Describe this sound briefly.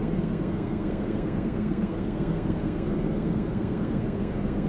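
Steady drone of an R188 subway train standing at the platform with its doors open, its equipment running at a constant hum.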